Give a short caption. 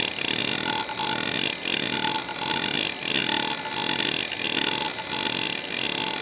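Conner CFS425A 425 MB hard drive seeking under the hdmotion test: its heads move back and forth in a rapid, rhythmic chatter of seeks over the steady hum of the spinning platter.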